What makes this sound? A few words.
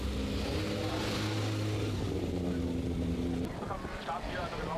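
race car engine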